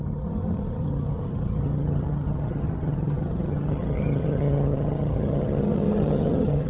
Jerry Honda 125 Ride Past
The sound of a Honda 125cc motorcycle riding past at around 20 mph
bike, engine, honda, motor, motorbike, motorcycle, rev, ride